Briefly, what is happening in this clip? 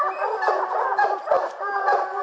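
A pack of bear hounds barking and baying together, many voices overlapping with no break, at a black bear they have treed.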